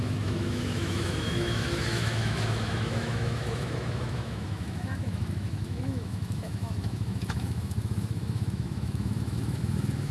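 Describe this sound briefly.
Street ambience: a steady low rumble of road traffic, with indistinct voices in the background.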